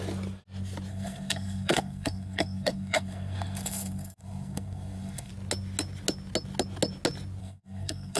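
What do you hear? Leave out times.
Hammer blows on metal staples being driven to pin down black plastic pipe. They come in quick runs of several strikes, each with a short metallic ring, over a steady low hum.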